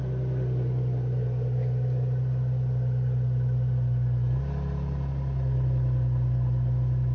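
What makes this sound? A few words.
car engine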